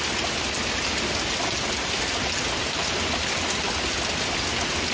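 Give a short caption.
Heavy rain falling steadily: an even rushing hiss with many individual drops ticking through it, unchanging throughout.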